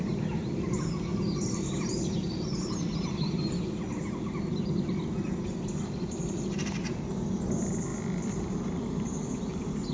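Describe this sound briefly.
Steady low rumble of a Boeing 757 freighter passing high overhead, with small birds chirping.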